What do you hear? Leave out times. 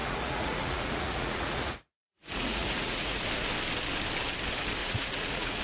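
Hot spring water running and splashing in a steady rush.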